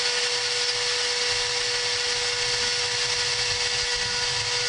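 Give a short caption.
CNC router spindle running with a steady whine while its V-bit engraves a design into a 3 mm cardboard sheet.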